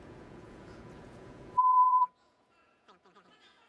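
A steady background hiss that cuts off just under two seconds in, replaced by a single loud, steady, mid-pitched beep about half a second long, the kind of tone an editor lays over a cut. After it the background is much quieter, with faint distant voices.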